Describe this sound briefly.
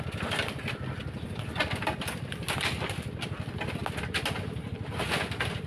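Dry bamboo stems and brush rustling and cracking in irregular bursts as someone pushes through and pulls at a tangled thicket.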